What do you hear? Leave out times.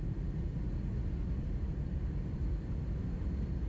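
Steady in-flight cabin noise of an Airbus A319-100: a low, even rush of engines and airflow.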